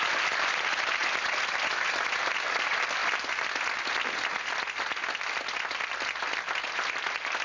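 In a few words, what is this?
audience applause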